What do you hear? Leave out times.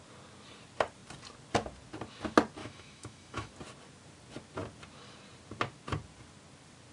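Plastic retaining clips of a laptop's base panel snapping loose one after another as a plastic pry tool is worked along the seam between base and chassis. Irregular sharp clicks.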